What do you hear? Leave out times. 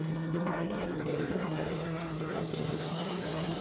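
Vintage motorcycle engines running as the bikes ride round a track, their pitch rising and falling as they accelerate and pass. The sound jumps abruptly several times.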